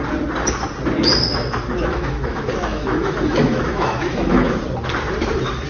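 Table tennis hall ambience: a steady murmur of indistinct voices, with scattered sharp clicks of the celluloid ball being struck. About half a second in come two short, high squeaks.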